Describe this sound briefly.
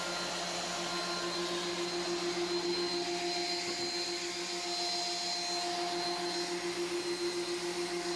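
Benchtop thickness planer running with its dust extractor, a steady motor whine while a Sapele board is fed through.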